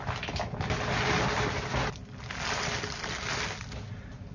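Cloth rustling and swishing as a piece of fabric is handled and shaken out, loudest about a second in, then a softer hiss that dies away near the end.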